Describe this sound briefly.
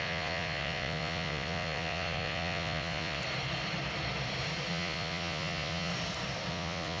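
Airbus A320 jet engines running steadily.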